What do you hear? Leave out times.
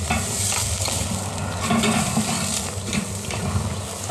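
Thick bone-in beef entrecôte sizzling on the hot grate of a kamado grill as it is turned with tongs.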